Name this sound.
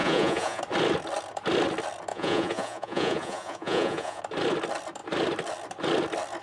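leaf blower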